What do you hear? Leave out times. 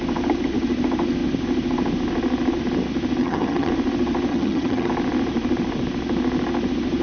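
Small sailboat's auxiliary engine running steadily while the boat is under way, with a faint fast rhythmic pulse.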